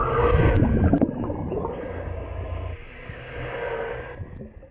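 Remora Solo rotary hull-cleaning brush running against a boat's fouled bottom, heard underwater: a steady motor whine over a low rumble. It fades out near the end.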